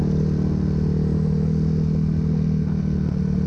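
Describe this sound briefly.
Dirt bike engine running at a steady cruising throttle, heard from the rider's own bike.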